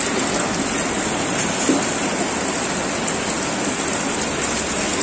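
Steady rain falling, cutting off suddenly near the end.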